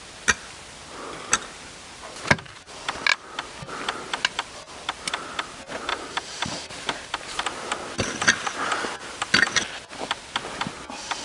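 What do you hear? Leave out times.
A hammer on a wooden handle striking rock and stony ground.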